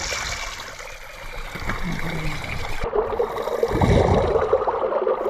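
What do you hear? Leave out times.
Spring water dripping and trickling from a mossy rock wall and splashing into a pool and into a bottle held under the drops, with a few dull knocks from handling.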